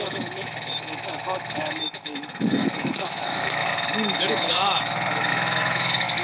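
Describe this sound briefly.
Snowmobile engine running in the distance as the machine crosses open snow toward the listener, with quiet voices murmuring close by.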